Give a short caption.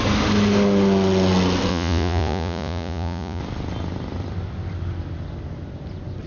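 Small propeller plane passing low overhead on its landing approach.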